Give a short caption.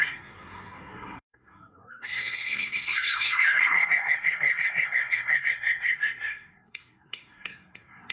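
Black-throated laughingthrush (poksay mandarin) singing in rapid, chattering runs of repeated high notes.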